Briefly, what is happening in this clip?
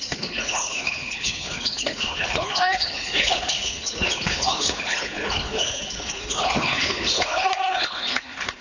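Handball bouncing and slapping on a sports hall floor as players dribble and pass, mixed with many short knocks and voices calling out throughout, in an echoing hall.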